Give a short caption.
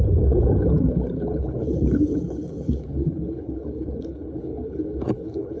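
Scuba diver breathing through a regulator, heard underwater.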